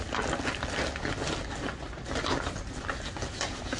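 Clear plastic bag of a yarn kit rustling and crinkling as it is handled and packed, with scattered light clicks and rustles.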